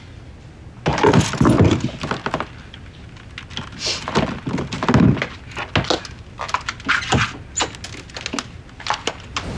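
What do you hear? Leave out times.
Small objects handled and dropped into a leather handbag at a dresser: a run of irregular clacks, knocks and rustles, after a few faint clicks.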